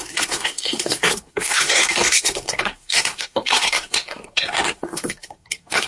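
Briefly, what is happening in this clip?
Long latex modelling balloon being twisted, pinched and rubbed by hand: an irregular run of squeaks and rubbing.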